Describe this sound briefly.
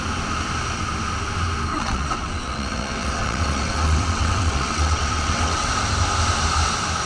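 Polaris Sportsman 550 ATV's single-cylinder engine running under way.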